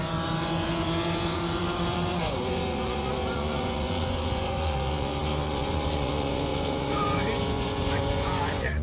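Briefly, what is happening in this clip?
Tuned Nissan VQ 3.7-litre V6 engines at full throttle in a roll race, climbing in pitch through the gears. The pitch drops sharply at each of several upshifts, and the engines pull up again after each.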